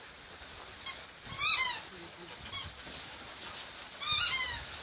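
A dog whining in high-pitched squeals: two short whines and two longer, wavering ones, the longer ones about one and a half seconds in and near the end.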